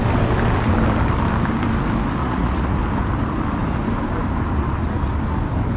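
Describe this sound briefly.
A car driving past over cobblestones.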